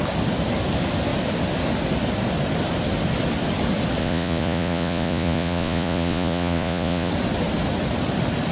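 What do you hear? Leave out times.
Muddy floodwater from a breached dam rushing past in a fast, churning torrent: a steady, loud rushing noise that grows slightly louder.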